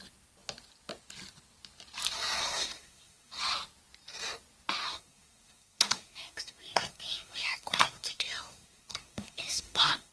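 Hands squishing and kneading a lump of slime: sticky crackles, squelches and pops. They come sparsely at first, then quicker and louder over the last few seconds.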